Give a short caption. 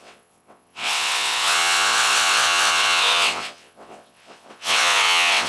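Hilti SFE 2-A12 12 V cordless drill driver in first gear driving a 10 × 140 mm lag screw into fir. Its motor whines in three pulls, each slowing and stopping under the load. The tool is short of the power to sink the screw, which goes in only about 4 cm.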